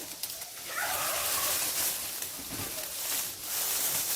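Leafy calamansi branches rustling as they are handled, with a faint bird call about a second in.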